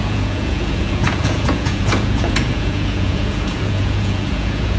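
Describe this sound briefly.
Steady low machine hum, with three short runs of sharp plastic clicks as cable wires are pressed into the blue clip fixtures of a USB cable soldering machine's conveyor.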